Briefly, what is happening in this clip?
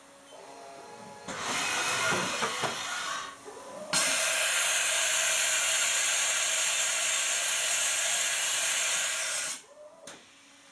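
2007 Haas VF-5/50 CNC vertical machining center running under power.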